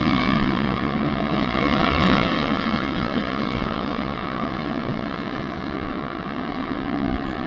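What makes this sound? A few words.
diesel locomotive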